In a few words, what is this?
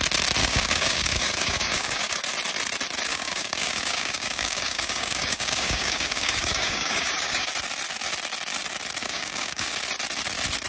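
firework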